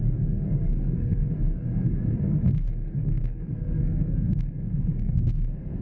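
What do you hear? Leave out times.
A car's engine and tyre noise heard from inside the cabin while driving at road speed, as a steady low rumble.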